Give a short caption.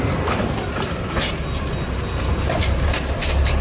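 Garbage truck's diesel engine running as it drives, heard from inside the cab, with a steady low rumble and frequent knocks and rattles.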